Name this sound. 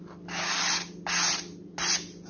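knife sharpening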